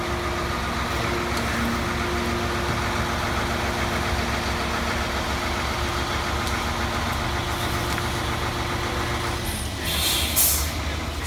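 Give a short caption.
DAF garbage truck's diesel engine running steadily.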